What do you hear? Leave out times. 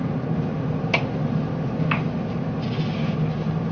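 Marker pen tip drawing on felt: faint, scratchy rubbing strokes in short irregular runs as ear outlines are traced.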